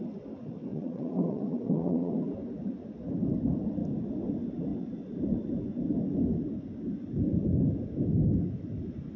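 Thunder rolling in a long, low rumble that swells and fades several times, loudest near the end.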